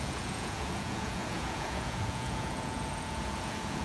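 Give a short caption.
Automatic rollover car wash running: its rotating brushes scrub over a van with a steady mechanical noise and a thin steady whine throughout.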